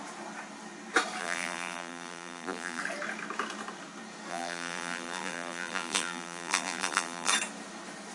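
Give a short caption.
China mugs and plates clinking and clattering on stainless steel serving trays.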